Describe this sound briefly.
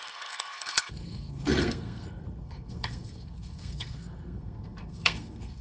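Sparse metallic clicks and ticks of sump bolts and a hex key being handled and started in their threads by hand, over a low steady hum.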